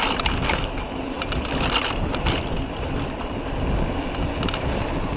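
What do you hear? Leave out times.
Wind buffeting an action camera's microphone as a mountain bike rolls down a dirt singletrack: a constant loud rumble with scattered knocks and rattles from the bike and the camera mount.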